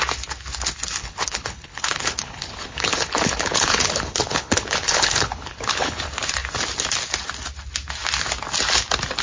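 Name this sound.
packaging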